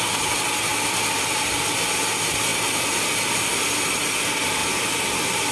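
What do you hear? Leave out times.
Band sawmill running steadily, its band blade turning free between cuts with a constant hum and a high whine, no wood being cut.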